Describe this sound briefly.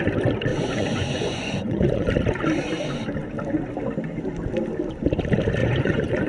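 Scuba diver breathing underwater through a regulator, heard through the camera's underwater housing.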